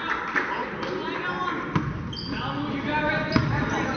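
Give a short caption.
Basketball bouncing on a hardwood gym floor during game play, with many short knocks, mixed with players' and onlookers' voices, all echoing in a large gym.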